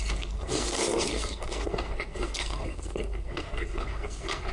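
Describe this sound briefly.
Close-miked chewing and crunching of mouthfuls of spicy papaya salad with rice noodles and fresh leucaena seeds.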